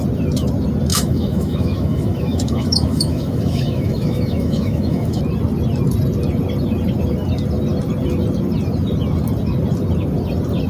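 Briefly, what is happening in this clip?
Lakeside outdoor ambience.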